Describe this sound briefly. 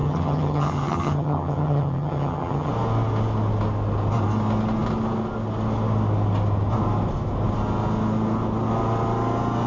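Race car engine heard from inside the stripped, roll-caged cabin, running hard at speed; its pitch climbs and drops over and over as it is worked up through the revs and shifted, with steady road and wind noise underneath.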